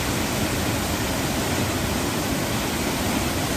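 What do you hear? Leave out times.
Water pouring over a low dam onto the rocks below: a steady, even rush.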